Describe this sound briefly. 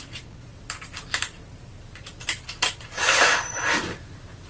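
Scattered light clicks and taps of small hardware and a cordless drill being handled while a gas-strut bracket is positioned on a cabinet.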